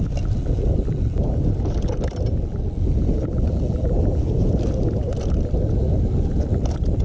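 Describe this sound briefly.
Mountain bike riding over rough ground with wind buffeting the microphone: a steady heavy rumble with scattered rattles and clicks.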